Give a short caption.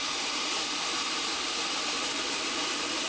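Akron Brass Conquest industrial fire monitor discharging water: a loud, steady rushing hiss.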